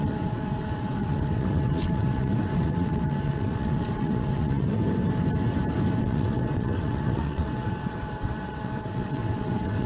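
Jet ski engine running at speed with a steady whine that shifts slightly in pitch now and then, over a constant rush of wind and water.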